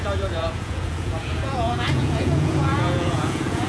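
Small motorbike engine idling with a steady low hum, getting louder and fuller about two seconds in.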